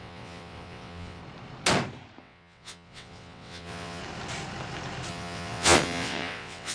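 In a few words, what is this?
rifle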